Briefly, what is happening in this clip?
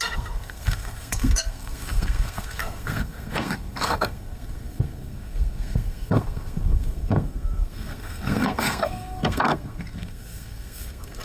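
Raw pike perch and silver carp pieces being worked with spices by rubber-gloved hands in an enamel bowl: wet squelching.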